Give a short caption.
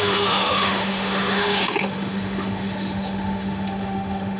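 Handling noise from rusty bolts and metal parts.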